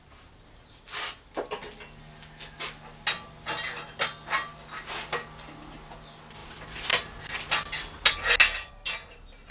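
Irregular metallic knocks and clinks of a bent steel-rod wine bottle holder frame being handled and knocked against a steel workbench, with a tight cluster of sharper clinks near the end.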